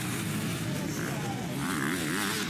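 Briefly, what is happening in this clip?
Several motocross bikes racing past, their engines revving up and down one after another as they ride over a jump.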